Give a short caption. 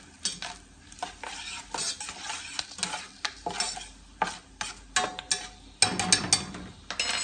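A utensil stirring and scraping herbs in sizzling vegetable oil in a stainless steel pot, clinking against the pot as the herbs fry to infuse the oil.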